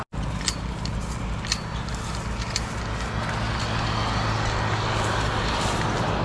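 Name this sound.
vehicle engine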